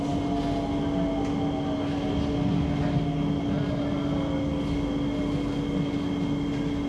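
Singapore MRT train running, heard from inside the carriage: a steady hum and running noise, with a motor whine that falls slowly in pitch.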